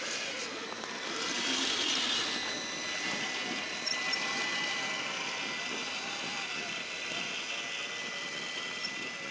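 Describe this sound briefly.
Electric motor and gearbox of a 1/6-scale RC Jeep whining as it crawls, with a steady high tone.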